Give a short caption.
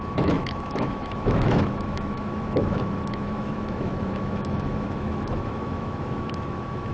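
Steady road and engine noise from a moving vehicle.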